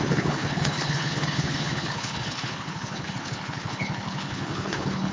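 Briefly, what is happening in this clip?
Small motorcycle engine running steadily while riding along a road, a low even pulsing note.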